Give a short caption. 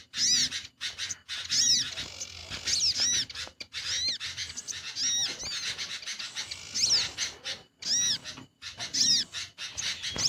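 Bird-lure recording of small garden birds calling together: quick series of short, high chattering notes with brief pauses, mixing olive-backed sunbird, prinia and agitated sooty-headed bulbul calls, played to draw small birds in.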